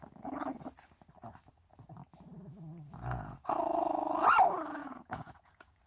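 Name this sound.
dog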